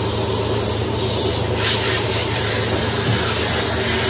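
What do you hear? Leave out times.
Water hissing from a power bathing system's sprayer as it rinses a short-haired dog's coat in a stainless steel tub, over a steady machine hum.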